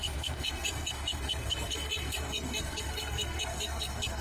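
Tracked rice combine harvester's diesel engine running with a steady low drone as the machine crawls over steel ramps, with a rapid high clicking about six times a second.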